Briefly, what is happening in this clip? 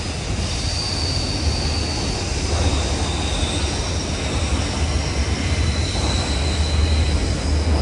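BNSF freight train of autorack cars rolling past below: a steady low rumble of wheels on rail, with thin high wheel squeals coming and going as the cars take the curve.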